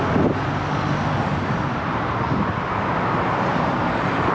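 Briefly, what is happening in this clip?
City street traffic heard while cycling: a steady wash of motor vehicles.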